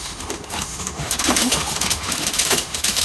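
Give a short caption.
A pack of miniature schnauzers scrabbling in through a door, claws clicking rapidly on wooden decking and floor, with some low whining from the excited dogs.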